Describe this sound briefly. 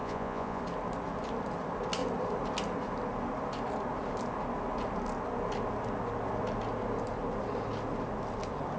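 Plastic pony beads and cord of a kandi peyote panel being handled, giving a few sparse small clicks over a steady background hum.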